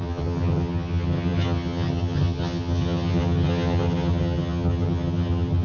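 Wind buffeting a GoPro action camera's microphone while riding an e-bike off-road: a loud, steady low rumble, with a couple of sharp ticks about one and a half and two and a half seconds in.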